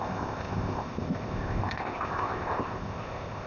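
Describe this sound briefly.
Sea water washing around a boat, with a low steady hum underneath.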